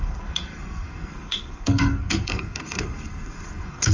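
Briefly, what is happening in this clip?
Small clicks and knocks of a tool and metal parts being handled on a vintage generator engine.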